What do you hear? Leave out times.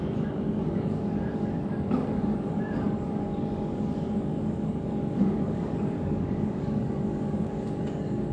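Steady mechanical hum of an indoor tennis hall, with a handful of sharp tennis ball strikes off racquets.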